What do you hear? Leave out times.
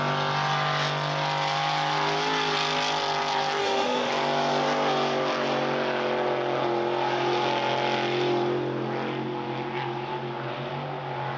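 Mud-racing pickup truck's engine held at high revs for a long run with small pitch wobbles.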